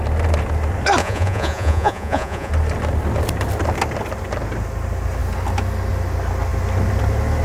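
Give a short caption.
Safari vehicle driving over rough bush track.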